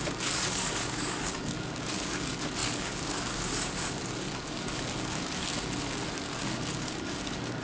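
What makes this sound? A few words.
plastic glove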